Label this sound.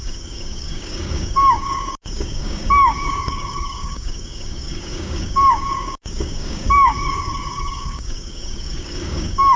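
animal call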